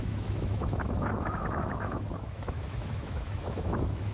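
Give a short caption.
Passenger speed boat under way: a steady low engine drone under the rush of water along the hull, with wind buffeting the microphone.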